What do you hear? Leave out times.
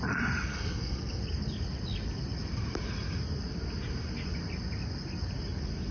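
Steady, high-pitched insect chorus at two pitches over a low background rumble.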